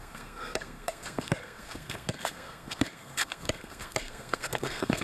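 A basketball bouncing on a hard court during play. It gives a string of sharp, irregular thuds, about two or three a second, mixed with the players' footsteps.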